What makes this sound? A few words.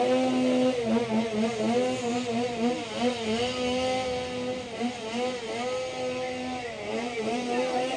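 engine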